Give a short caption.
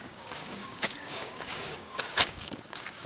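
Footsteps on dry ground and the rustle of dry bean plants brushed in passing, with a few sharp clicks.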